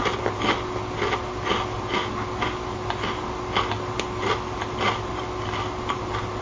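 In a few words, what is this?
clicks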